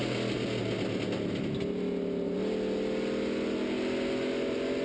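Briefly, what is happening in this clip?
Street stock race car engine heard from inside the cockpit at race speed. Its pitch climbs under throttle and falls back each time the throttle is lifted, over and over.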